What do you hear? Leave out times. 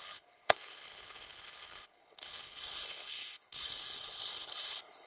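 Wire-feed MIG welding arc from a Titanium welder laying short stitch welds on steel.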